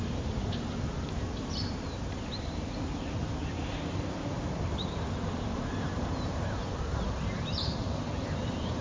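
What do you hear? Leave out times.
Distant jet airliner giving a steady low rumble that slowly fades, with short bird chirps and the odd trill scattered throughout.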